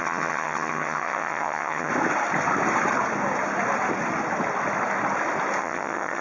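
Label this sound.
floodwater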